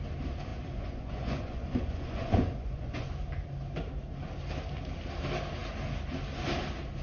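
A collapsible fabric pop-up cat cube and a red wrapping sheet being handled and moved about, giving repeated rustles and a few light bumps, the clearest about two and a half seconds in, over a steady low hum.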